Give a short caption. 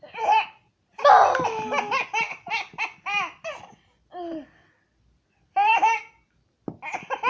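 A toddler laughing hard in runs of quick, high-pitched bursts, with short pauses between the runs.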